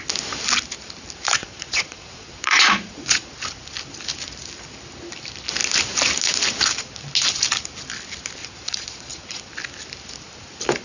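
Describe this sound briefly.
Plastic slime container being opened and glittery slime pulled out and stretched by hand.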